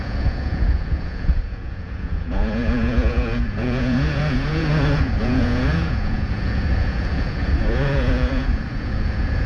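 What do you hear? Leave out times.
Motocross bike engine heard from on the bike, revving up hard and backing off again and again as the rider accelerates along the dirt track and shifts gear.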